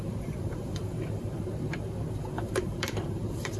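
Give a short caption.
Small plastic clicks and taps as an electric scooter's handlebar display cover is handled and pressed into place.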